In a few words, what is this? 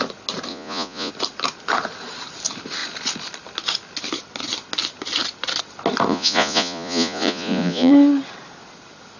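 palette knife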